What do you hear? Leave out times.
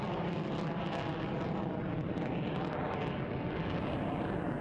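F-15 Eagle fighter jet flying overhead with both engines in afterburner.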